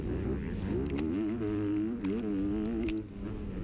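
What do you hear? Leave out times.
Motocross dirt bike engines revving hard, rising and falling in pitch again and again as the throttle is worked and the gears are shifted through.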